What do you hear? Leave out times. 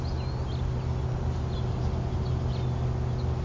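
Birds chirping in short, scattered calls over a steady low hum.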